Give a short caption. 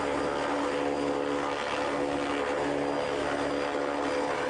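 ATR 72's twin turboprop engines running at a steady setting as the airliner rolls along the runway: an even propeller drone with a few constant hum tones and no change in pitch.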